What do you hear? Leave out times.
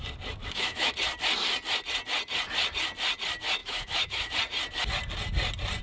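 A small bow saw cutting crosswise through a short log of wood.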